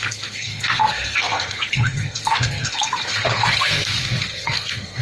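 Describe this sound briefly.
Water sloshing and splashing in small irregular bursts as a bucket is worked through shallow water at the bottom of a newly dug well.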